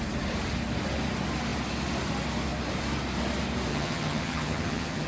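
Assault air bike's fan flywheel spinning fast under hard pedalling and arm pumping: a steady rush of air with a low drone underneath.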